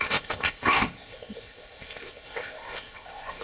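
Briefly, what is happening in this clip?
Farmyard animal calls with scattered short knocks and clatters.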